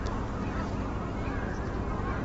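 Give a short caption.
Gulls calling faintly over a steady low background rumble.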